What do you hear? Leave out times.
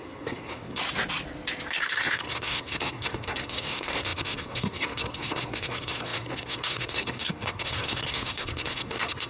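Aerosol spray-paint can hissing in bursts.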